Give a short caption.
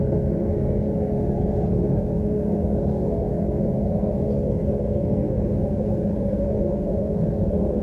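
Steady industrial roar from a casting plant, a low rumble with two steady humming tones over it, which the recorder attributes to failing equipment.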